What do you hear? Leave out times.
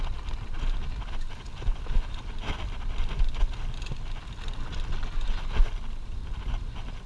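Wind buffeting the microphone on a fast mountain-bike ride over dirt and gravel, with tyre noise and occasional clicks and rattles from the bike over bumps.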